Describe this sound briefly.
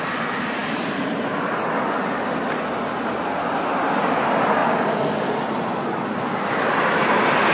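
Road traffic: cars passing one after another, the rush of tyres and engines swelling as each goes by and fading again.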